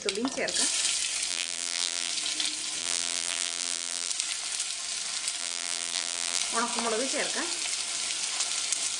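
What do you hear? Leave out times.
Onion, garlic, ginger, dried red chillies and whole spices sizzling and frying in hot oil in a pan while a spatula stirs them.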